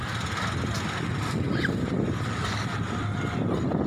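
Steady low rumble of road traffic from an elevated highway overhead.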